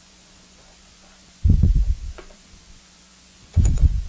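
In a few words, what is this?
drill chuck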